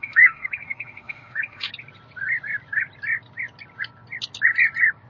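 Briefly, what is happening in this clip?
European bee-eaters calling.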